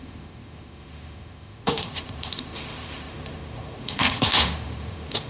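Handling noise of small objects: one sharp click about one and a half seconds in, a quick cluster of clicks and clatters near five seconds, and one more click just after, over faint room tone.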